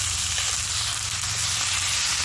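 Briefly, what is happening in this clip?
Steak searing in oil in a hot Petromax wrought iron skillet.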